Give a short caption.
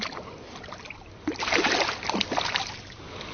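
Water splashing and trickling close by.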